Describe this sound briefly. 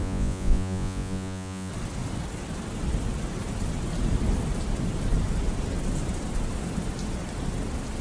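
Steady rain falling.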